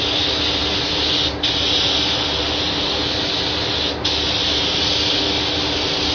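Compressed-air paint spray gun hissing steadily as paint is sprayed onto a car body, breaking off briefly twice, over a steady low hum.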